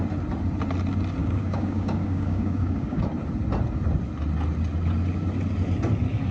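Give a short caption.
Diesel engines of Caterpillar 320C hydraulic excavators running steadily under digging load, with a crawler bulldozer working alongside. Scattered faint knocks from the machines working the soil.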